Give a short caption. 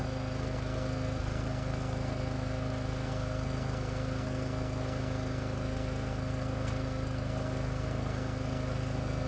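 Split-Fire 2265 log splitter's small gas engine running at a steady speed.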